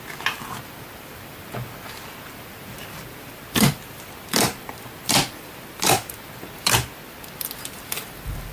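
Fingertips pressing into crunchy, bead-filled slime, making five short, sharp pops evenly spaced under a second apart, starting about three and a half seconds in. A few faint clicks come earlier.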